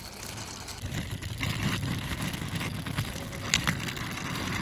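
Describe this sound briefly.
Plastic toy autorickshaw's small plastic wheels rolling on rough, mossy concrete as it is pushed by hand.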